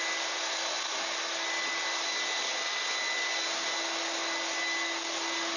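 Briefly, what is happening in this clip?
Canister vacuum cleaner running steadily: a constant rushing hiss with a steady whine in it.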